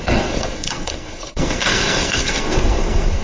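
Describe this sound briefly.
Scattered clicks and taps of hands working on an Apple G4 Cube's memory: a RAM module being released from its slot and handled.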